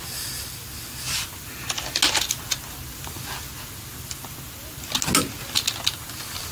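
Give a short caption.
Keystrokes on a computer keyboard as a question is typed, coming in irregular bursts with a few louder clicks and short pauses between them.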